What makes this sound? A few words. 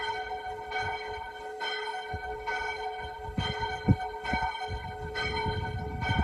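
church bell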